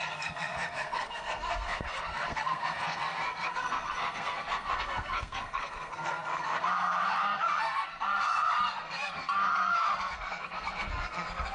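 A flock of domestic geese honking together, many calls overlapping in a continuous clamour that swells loudest several times in the second half.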